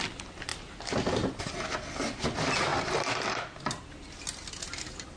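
Thin clear plastic bag crinkling as it is handled with a tree of chrome-plated model kit parts inside, in irregular crackly rustles that are loudest about three seconds in and stop about three and a half seconds in.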